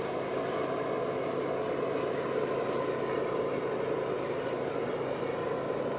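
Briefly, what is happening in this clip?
Freight train approaching from a distance behind GE ES44AC and ET44AC diesel locomotives: a steady engine drone and rail noise that holds even throughout.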